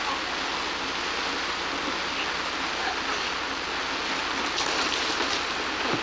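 Steady hiss of a lawn sprinkler spraying water over a backyard water slide, with a few faint slaps about four and a half seconds in.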